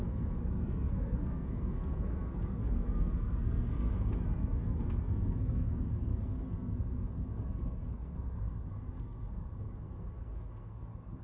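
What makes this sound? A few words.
car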